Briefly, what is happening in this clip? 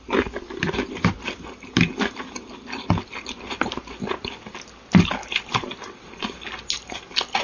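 Close-miked chewing of a cheese pork cutlet curry with rice, with short clicks of a spoon against a plastic bowl.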